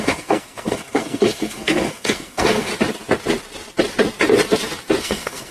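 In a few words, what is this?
spoon stirring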